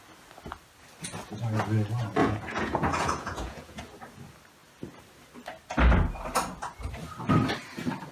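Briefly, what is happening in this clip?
A few sharp knocks and thuds of kitchen cupboard doors and clutter being handled.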